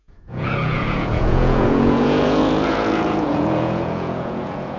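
A car engine running at high revs, loud and steady at first, then its pitch easing down slightly as it slowly fades.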